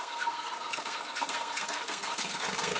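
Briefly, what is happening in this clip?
A starter motor on a 1982 VW Caddy's 1.6-litre diesel is jumped by hand with wires: it whirs up and down in spurts, with several loud sharp snaps.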